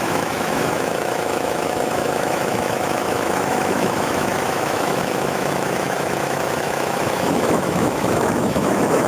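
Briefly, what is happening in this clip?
Gusting storm wind buffeting the microphone of a moving vehicle, with a vehicle engine running underneath.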